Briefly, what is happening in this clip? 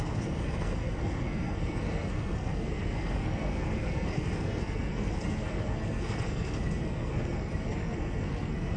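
Truck engine idling steadily, heard inside the cab, with a few clicks.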